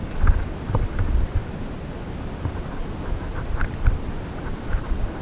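Mountain bike rattling over a rocky singletrack: irregular clicks and knocks as the tyres and frame hit stones, over a low rumble.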